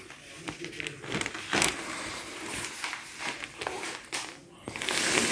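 Rustling and crinkling handling noises with scattered light clicks, growing louder for about a second near the end.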